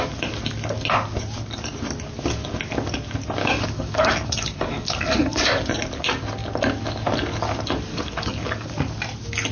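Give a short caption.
Close-up chewing and biting of large custard-cream puffs drizzled with melted Nutella chocolate. Soft wet mouth sounds are broken by many irregular small crackles and clicks.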